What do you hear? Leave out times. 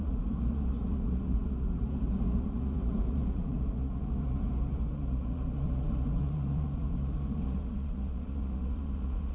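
Car driving along at a steady speed: engine hum and low road rumble.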